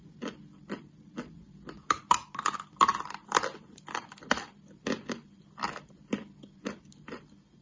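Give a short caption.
Chalk being crunched close to the microphone.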